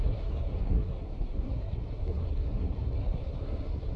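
A motorcycle running at low speed over a dirt road, heard from the rider's camera as a steady low rumble of engine and riding noise.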